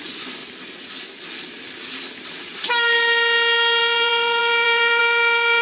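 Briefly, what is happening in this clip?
Passenger train's horn sounding one steady note in blasts.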